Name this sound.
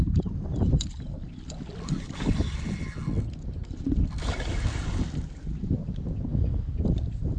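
wind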